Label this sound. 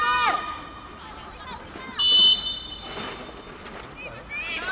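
whistle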